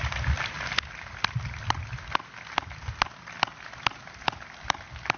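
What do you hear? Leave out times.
Audience applause from a seated crowd.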